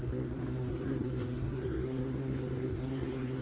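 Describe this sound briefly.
Kawasaki ZX-25R's 250 cc inline-four on an Akrapovic full-system exhaust idling steadily.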